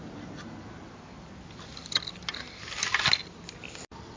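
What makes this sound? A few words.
handling noise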